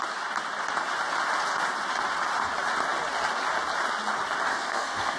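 Audience applauding steadily, a crowd of many hands clapping, with single sharper claps standing out now and then.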